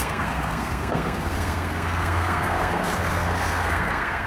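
Low, steady vehicle hum after a train has gone by, with a single sharp click about a second in.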